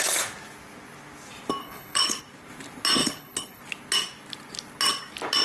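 Spoon clinking against a glass mixing bowl while diced persimmon and mint are stirred together, about six separate ringing clinks, after a brief rattle near the start.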